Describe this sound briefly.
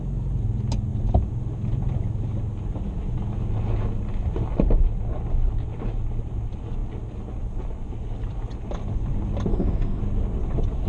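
Toyota FJ Cruiser's V6 engine running at low revs, heard from inside the cabin while the truck crawls up a rocky track, with scattered knocks and rattles as it goes over the rocks.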